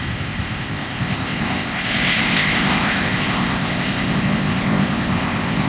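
Fire hose nozzle spraying a wide fog stream out through a doorway in hydraulic ventilation, a steady hiss of water that grows louder about two seconds in. Beneath it a pump engine hums steadily.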